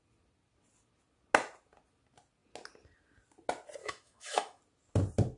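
A rubber stamp on a clear acrylic block being tapped onto an ink pad and pressed down onto cardstock, a series of irregular sharp taps, several close together in the second half.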